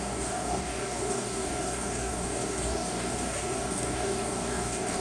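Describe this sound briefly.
Steady trickling water from an aquarium's filtration.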